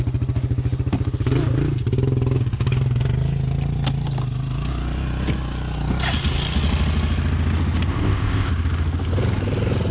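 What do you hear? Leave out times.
Yamaha ATV engines running, single-cylinder four-strokes: the Grizzly 600 close by, with a Raptor 660 sport quad revving as it slides through the snow. The engine note rises and falls at times.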